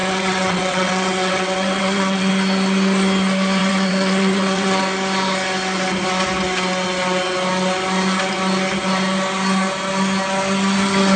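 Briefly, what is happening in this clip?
DeWalt orbital sander running steadily on a wooden stair tread, a constant motor whine with the pad scrubbing the wood, to even out worn spots in the step. The pitch sags slightly a couple of times.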